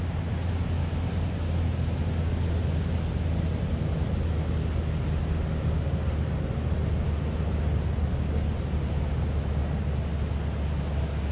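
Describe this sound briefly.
Wind buffeting the microphone of a camera on a moving bike.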